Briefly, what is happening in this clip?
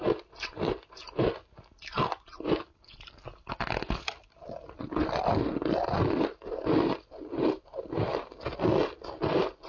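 Biting and chewing a block of compacted shaved ice dusted with matcha powder.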